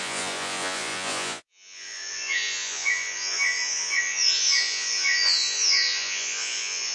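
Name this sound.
birds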